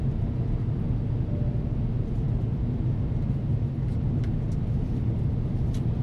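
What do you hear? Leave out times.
Steady cabin noise of an Airbus A350-900 in flight: a constant low drone from its Rolls-Royce Trent XWB engines and the rush of air past the fuselage, unchanging throughout.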